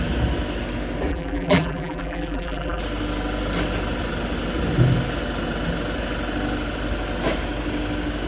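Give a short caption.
Construction-site ambience: a steady low mechanical hum with about half a dozen sharp knocks scattered through it, and high chirping that fades in and out.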